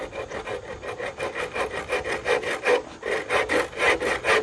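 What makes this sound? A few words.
scraping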